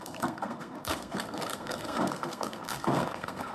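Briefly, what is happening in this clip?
Foil booster-pack wrapper crinkling and tearing as it is ripped open by hand.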